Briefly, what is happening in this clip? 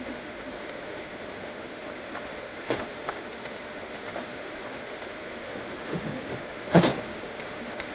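Steady rain falling on ground and vegetation, an even soft hiss, with scattered short high chirps.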